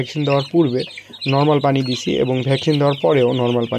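A man's voice talking, with a brooder full of broiler chicks peeping behind it.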